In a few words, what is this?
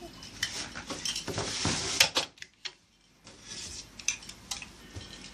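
plastic toys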